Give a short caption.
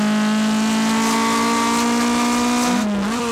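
1957 Maserati 150 GT Spider's four-cylinder engine driven hard.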